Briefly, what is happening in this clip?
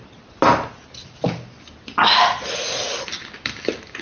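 A woman coughing sharply a few times, the last cough trailing into a long breathy exhale, from the burn of very spicy ramen.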